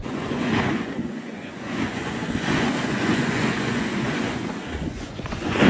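Wind rushing over the camera's microphone together with the hiss of skis or a board sliding on groomed snow during a descent, the noise swelling and easing.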